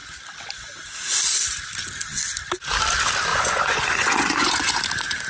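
Liquid poured from a soot-blackened pan into a metal pan, a steady splashing pour that starts after a cut about two and a half seconds in and is the loudest part.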